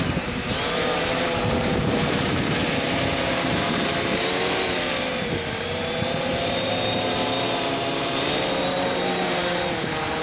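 Mariner waterproof quadcopter, built on DJI Phantom parts, hovering with its four motors and propellers buzzing steadily. Their pitch wavers up and down as it corrects against the wind. Gusty wind noise runs underneath.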